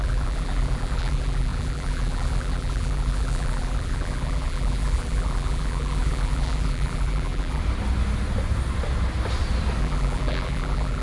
Construction site noise, Zoom H4n+ + Soundman OKM II
New Taipei City, Taiwan, 28 June, 15:39